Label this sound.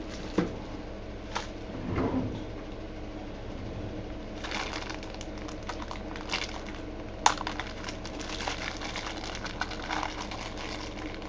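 card handling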